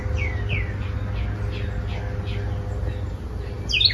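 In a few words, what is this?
bird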